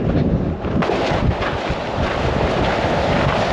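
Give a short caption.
Footsteps on a rocky, stony trail with wind noise on the microphone.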